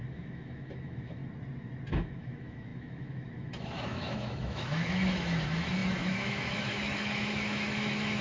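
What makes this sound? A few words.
blender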